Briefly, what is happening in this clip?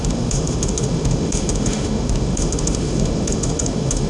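Computer keyboard keys clicking.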